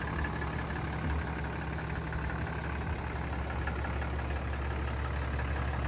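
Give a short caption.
2011 Ram 5500 Heavy Duty's 6.7-litre Cummins inline-six turbo-diesel idling steadily.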